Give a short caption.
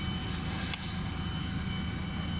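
Steady engine drone with a thin high whine from a fire engine running its pump to feed hoses onto a burning bus, with voices murmuring in the background.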